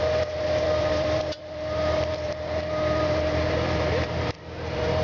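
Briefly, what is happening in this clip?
The diesel engine of a Bobcat S630 skid-steer loader running at a steady speed: a steady whine over a rushing hiss.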